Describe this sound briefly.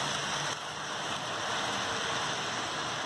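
HO scale model trains running: a steady rushing noise of wheels rolling on the track, with a faint low motor hum that comes and goes.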